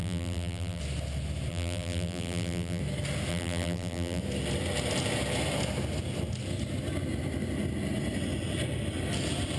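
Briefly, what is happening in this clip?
A steady, loud, low mechanical drone with no shots.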